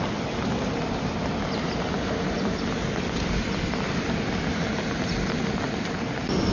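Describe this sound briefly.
Steady outdoor noise of a wet seaside campsite, a broad hiss with low rumble such as rain, surf and wind on the microphone.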